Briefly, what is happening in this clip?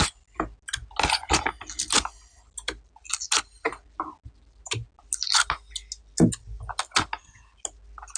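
Hands pressing small set pieces out of a flexible silicone mold and dropping them onto white slime: a run of irregular sticky clicks and crackles.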